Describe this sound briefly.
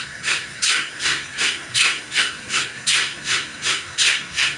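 Steam-locomotive exhaust chuffs from the ESU LokSound V5 sound decoder in a Roco model of DR 18 201, played through the model's small speaker as the locomotive accelerates.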